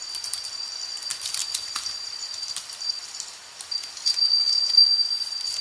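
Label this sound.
insect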